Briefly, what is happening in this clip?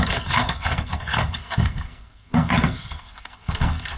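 Clip tabs of a Nespresso Inissia coffee machine's black plastic housing clicking and clattering as the casing is pried apart by hand. The clicks come in dense runs with short pauses.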